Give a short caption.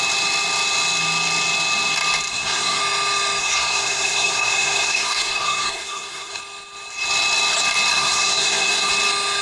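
Bench drill press running with a steady motor whine while its bit cuts holes through the chuck's jaw screw bushing supports, with rough cutting noise on top.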